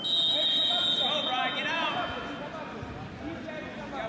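A long shrill whistle blast that lasts about two seconds, two steady piercing pitches sounding together, over shouting voices.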